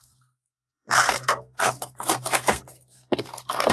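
Packing tape being slit with a box cutter and ripped off a cardboard box, about a second in, as a quick run of short, sharp rips and scrapes.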